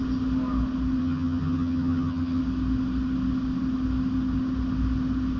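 Steady droning hum: one constant low tone over an even low rumble, with no change in pitch or level.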